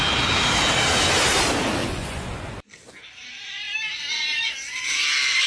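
A loud rushing roar with a faint high whine cuts off suddenly about two and a half seconds in. A cat follows, meowing in long cries that bend up and down in pitch.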